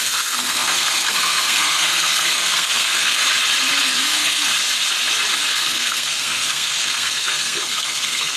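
Hot oil sizzling steadily in a wok as pieces of seasoned chicken deep-fry.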